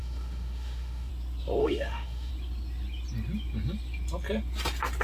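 A paper instruction booklet being handled and closed, with a few sharp paper clicks about four and a half seconds in, over a steady low background hum. A short murmur comes about one and a half seconds in.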